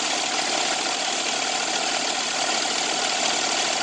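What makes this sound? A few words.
diesel engine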